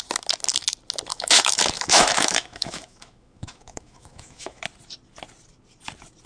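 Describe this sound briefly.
Trading cards being slid and flipped by hand, their glossy card stock scraping against each other in two rustling spells, with light clicks between.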